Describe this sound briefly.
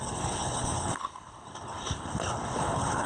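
Pickleball paddles striking a plastic pickleball during a rally on a concrete driveway court: about nine sharp pops of paddle hits and ball bounces, irregularly spaced.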